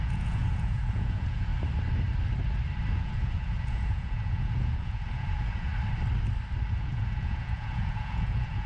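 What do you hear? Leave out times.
Steady low rumble of a moving vehicle, with a faint steady whine above it.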